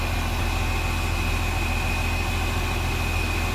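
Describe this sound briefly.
Case IH 1660 combine's diesel engine running steadily, heard from inside the cab, with a steady high whine over the engine hum while the combine is backed off its unhooked corn head.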